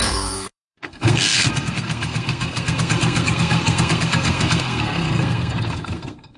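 Simson moped's two-stroke single-cylinder engine running with an even, rapid pulsing, dying away near the end.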